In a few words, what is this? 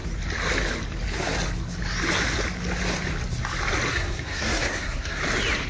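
water splashing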